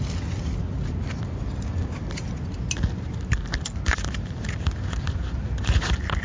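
A blister strip of tablets being handled, giving a few sharp crinkles and clicks from about two and a half seconds in. Underneath is a steady low rumble of wind on the microphone.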